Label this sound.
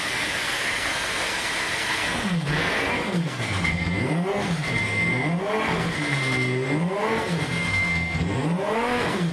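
car engine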